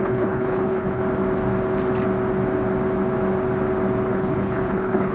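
Steady electrical hum and hiss of room tone, with two unchanging tones, and a couple of faint clicks about one and a half seconds in.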